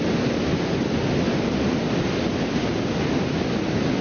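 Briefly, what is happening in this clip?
Water pouring over a stone weir and rushing away downstream.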